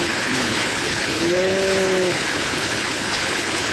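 Steady hiss of rain falling on river water. About one and a half seconds in, one short low call with a slightly arching pitch sounds briefly over it.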